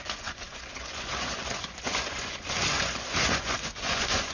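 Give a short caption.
Packaging of a new carburetor being opened.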